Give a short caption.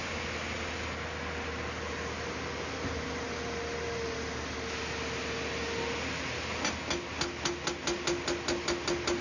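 JCB excavator's diesel engine running steadily with a held hydraulic whine.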